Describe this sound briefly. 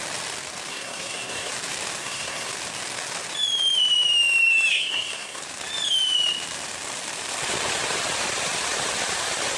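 Ground fountain fireworks hissing and crackling steadily as they spray sparks.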